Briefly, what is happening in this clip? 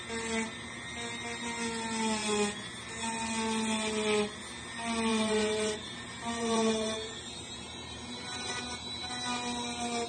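Dremel rotary tool with a wheel bit carving foam insulation board.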